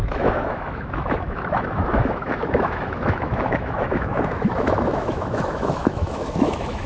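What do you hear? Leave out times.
Sea water sloshing and splashing close to the microphone, with irregular knocks and rustles throughout.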